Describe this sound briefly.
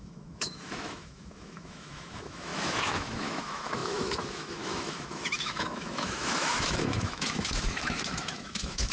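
Close handling noise as a bluegill is brought up through the ice hole and unhooked by hand: jacket rustling, small clicks and knocks from rod, reel and gear, in uneven bursts.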